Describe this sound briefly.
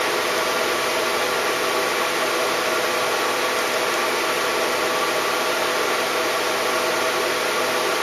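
Shizuoka B-15V CNC vertical machining center running, a steady hum and whine of its motors and drive.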